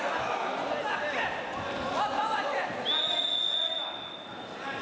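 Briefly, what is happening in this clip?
Voices of spectators and coaches calling out, echoing in a large sports hall.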